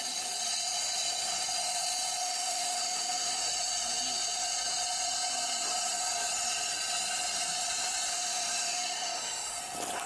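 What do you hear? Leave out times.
Steam hissing steadily from the standing Puffing Billy narrow-gauge steam locomotive 7A, with a steady whistling note running through the hiss.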